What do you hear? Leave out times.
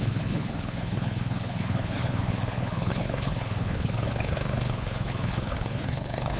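Small go-kart engine running steadily as the kart is driven.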